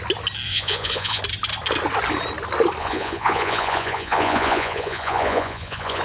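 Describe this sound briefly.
Water sloshing and splashing in uneven surges.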